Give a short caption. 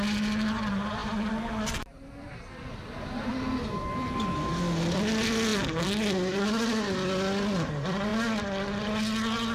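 World Rally Championship cars' turbocharged four-cylinder engines at high revs, pitch rising and dropping repeatedly with gear changes and throttle lifts as the cars race past one after another.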